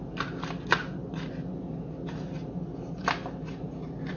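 A few light clicks and taps of fingers handling a Bluetooth speaker's plastic housing and circuit board as it is fitted back in, over a faint steady low hum.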